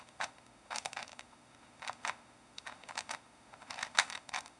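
Plastic Megaminx puzzle being turned quickly by hand: quick runs of clicking and clacking as its faces are twisted through an algorithm. The loudest click comes about four seconds in.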